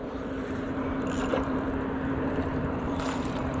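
A steady low motor hum, with two faint brief noises about a second and a half and three seconds in.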